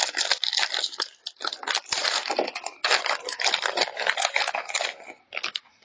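A Ziggy donut cake's plastic wrapper being torn open and crumpled by hand: a dense run of crinkling and crackling that dies down about five and a half seconds in.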